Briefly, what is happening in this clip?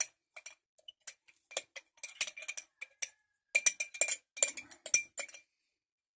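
Small glass jar clinking and tapping in the hands as mushroom spawn is shaken and picked out of it.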